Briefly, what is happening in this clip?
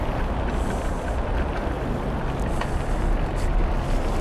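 Steady rush of wind and road noise while cycling.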